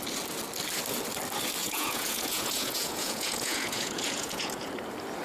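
Footsteps crunching on loose river gravel, an irregular run of pebbly crunches that thins out near the end.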